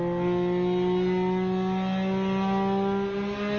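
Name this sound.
car engine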